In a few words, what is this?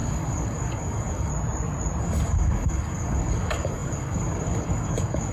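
ambience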